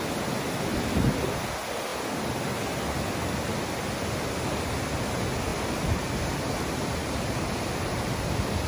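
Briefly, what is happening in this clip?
Waterfall pouring through a narrow rock gorge: a steady, loud rush of falling water, with a few brief low thumps.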